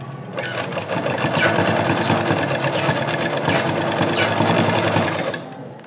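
Sewing machine running at speed, stitching lace onto fabric: a fast, even run of stitches that starts about half a second in and stops shortly before the end.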